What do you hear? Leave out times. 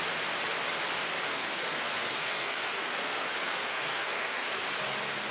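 Mountain stream rushing over boulders: a steady, unbroken rush of whitewater.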